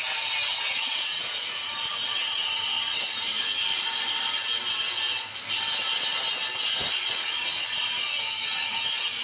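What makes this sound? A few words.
angle grinder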